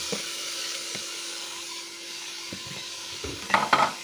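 Beef mince sizzling as it fries in hot ghee with onions in a steel pot. Just before the end a steel spoon scrapes and knocks against the pot a few times as stirring starts.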